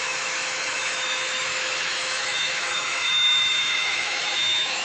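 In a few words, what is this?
hair dryer brush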